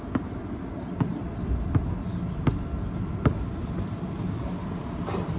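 Basketball dribbled on an asphalt court: five bounces, about one every three quarters of a second, stopping about three and a half seconds in.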